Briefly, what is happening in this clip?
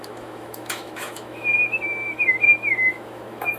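A person whistling a tune in two short phrases, the pitch wavering up and down.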